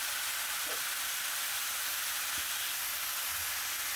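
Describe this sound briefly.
Thin slices of pork neck sizzling steadily in a hot nonstick frying pan.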